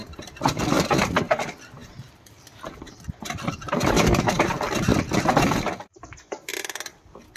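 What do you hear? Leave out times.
Riding noise from a mountain bike on a rough trail.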